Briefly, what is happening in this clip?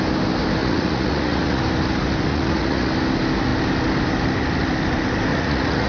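BMW R1250GS Adventure's boxer-twin engine running steadily at cruise, mixed with wind and road noise, heard from a GoPro mounted on the front of the motorcycle.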